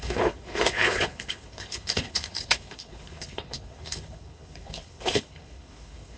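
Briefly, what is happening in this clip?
Potting soil tipped from a plastic nursery pot into a hanging pot and worked in by gloved hands: uneven rustling and scraping with light clicks and knocks of the pot.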